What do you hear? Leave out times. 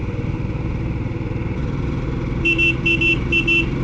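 Motorcycle carrying three riders, its engine running steadily at road speed with wind noise on the helmet microphone.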